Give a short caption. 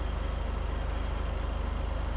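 Cabover semi truck's Caterpillar 3406B diesel pulling a heavy load, its low engine note dropping and climbing in steps as gears are shifted. A thin high whistle comes and goes, and there are two short hisses.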